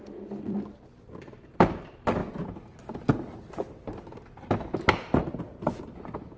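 Hard plastic housing of a wall-mounted pressure washer knocking and clunking against its wall bracket as its rails are slid onto the bracket: a series of sharp knocks beginning about two seconds in.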